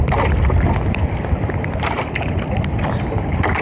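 Wind on the microphone and choppy water slapping around a small boat, with a few sharp clicks and knocks from handling: one about a third of a second in and a louder pair near the end.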